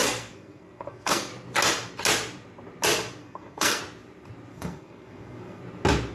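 Plastic pop-up figures on a children's pop-up toy clicking as they are pushed back down and latch shut: six sharp clicks in irregular succession, a fainter one, then a heavier knock with a low thud near the end.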